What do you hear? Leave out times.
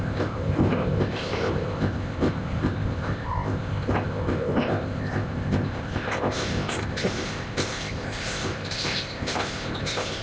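Wooden heritage passenger carriages of a steam-hauled train rolling past, their wheels clicking steadily over the rail joints.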